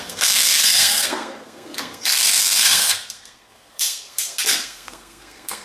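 Pneumatic shop tool, working on a scooter engine: two bursts of hissing about a second each, one near the start and one near the middle, with sharp metal clinks of tools between them and a third burst starting at the very end.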